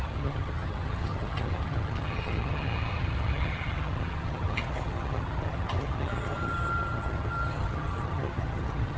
vancouver, construction close to bc palace - vancouver, construction close to bc place
early afternoon, workers in a secured road, some wind, some birds, the beeping sound of a construction car driving backwards
soundmap international
social ambiences/ listen to the people - in & outdoor nearfield recordings
new street close to bc place